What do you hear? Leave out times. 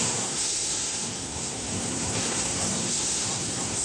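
Automatic bottle filling and foil sealing line running: steady machine noise dominated by a loud high hiss over a low rumble, with a few faint knocks.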